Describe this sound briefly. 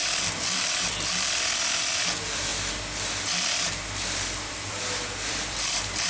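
High-head post-bed wig sewing machine stitching a wig cap in runs, with its electric motor humming steadily.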